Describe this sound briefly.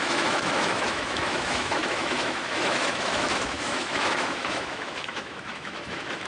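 Nylon tent fabric and a plastic bag rustling and crinkling as the tent is unpacked and spread out, in uneven swells.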